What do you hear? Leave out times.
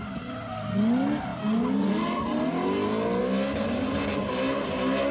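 Nissan S13's stock RB25DET turbocharged straight-six revving up and dropping back over and over while drifting, with the rear tyres skidding and squealing.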